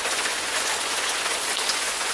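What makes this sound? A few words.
rain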